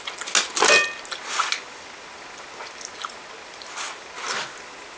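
A beef jerky packet being handled: two sharp crinkles about half a second and a second in, followed by a few faint rustles.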